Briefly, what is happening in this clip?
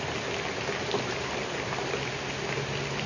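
Light rain heard faintly as an even, steady patter.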